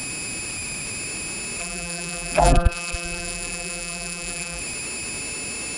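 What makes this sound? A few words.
thump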